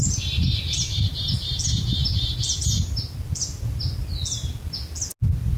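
Songbirds singing: a rapid run of high, repeated down-slurred notes for about three seconds, then a few separate whistled notes, over a low rumble. The sound cuts out briefly a little after five seconds.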